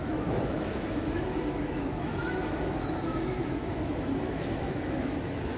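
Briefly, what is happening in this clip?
Shopping-mall ambience: a steady low rumble with indistinct distant voices.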